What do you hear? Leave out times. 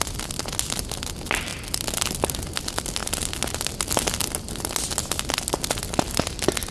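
Wood fire crackling in a fireplace: irregular sharp pops and snaps over a soft steady hiss.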